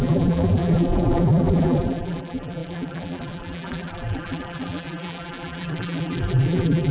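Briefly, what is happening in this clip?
Heavy rain falling steadily in a thunderstorm.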